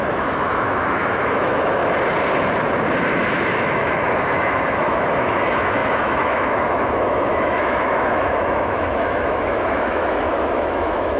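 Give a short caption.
Jet airliner engines.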